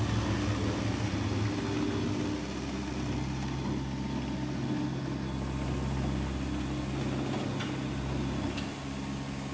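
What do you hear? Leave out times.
Engine of a remote-controlled tracked cargo loader running steadily while the machine drives.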